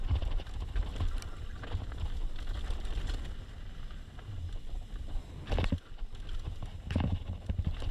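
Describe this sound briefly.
Mountain bike descending a rocky trail.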